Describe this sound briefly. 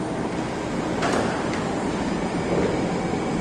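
SMRT C151 metro train at an underground platform.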